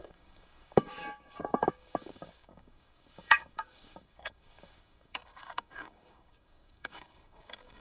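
Cast-iron Dutch oven lid clanking and ringing as it is lifted off with a metal hook, with a quick run of clinks after the first loud clank and another sharp clink a couple of seconds later. Lighter clinks follow, as a metal ladle goes into the pot.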